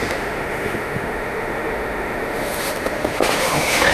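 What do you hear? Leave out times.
Footsteps in snow, faint and irregular, with a louder low thump late on.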